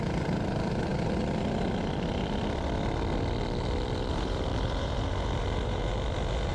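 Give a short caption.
Vehicle engine running.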